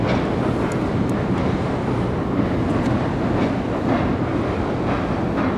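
Tobu Railway train crossing the steel Sumida River railway bridge: a steady, heavy running noise with scattered metallic clanks.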